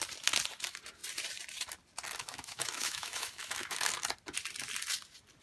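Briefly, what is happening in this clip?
Small clear plastic zip bags of diamond-painting resin drills crinkling as a handful of them is shuffled and fanned out, in irregular bursts with short pauses.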